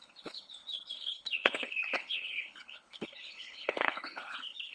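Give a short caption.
Small birds chirping and twittering in quick runs of high notes, faint overall. A few sharp clicks.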